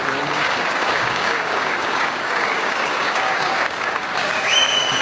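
Audience applauding in an auditorium, with a short high whistle near the end.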